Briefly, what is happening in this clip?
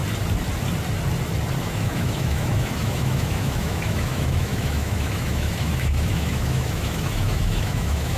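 Heavy rain pouring steadily through tree foliage in a downpour.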